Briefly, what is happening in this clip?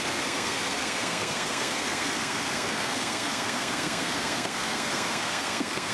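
Rocky mountain stream and small waterfall cascades rushing loudly and steadily.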